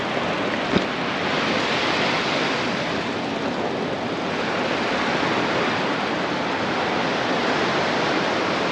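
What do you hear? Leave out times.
Surf breaking on a sandy beach: a steady rushing noise that swells several times.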